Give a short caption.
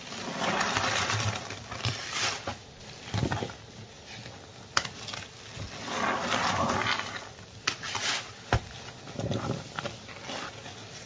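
Gloved hands squishing and kneading a thick wet paste.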